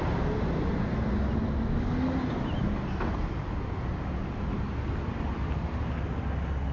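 Steady low rumble of road traffic, with a faint engine note rising slightly one to two seconds in.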